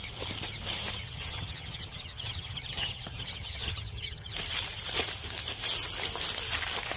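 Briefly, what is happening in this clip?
Dry grass and rice stubble rustling and crackling under footsteps as a mesh bag holding a big rohu fish is handled on the ground.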